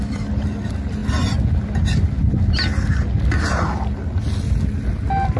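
River boat ambience: a low steady rumble with scattered knocks and clicks and a few short high chirps.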